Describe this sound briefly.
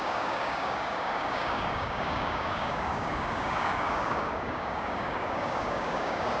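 Steady motorway traffic: heavy lorries and cars passing, their tyre and engine noise swelling and easing as each vehicle goes by.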